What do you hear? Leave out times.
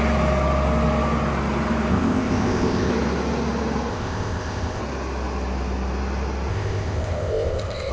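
JCB JS205 tracked excavator's diesel engine running under load while it works its hydraulics, swinging and levering itself off a trailer.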